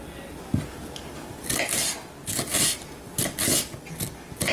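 Kitchen knife chopping red bell pepper strips into cubes on a wooden cutting board: a run of short, sharp blade strikes on the board at an uneven pace, about two a second.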